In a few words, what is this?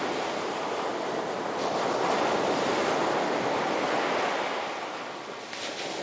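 ocean waves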